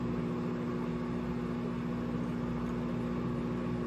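RCA countertop microwave oven running, a steady hum.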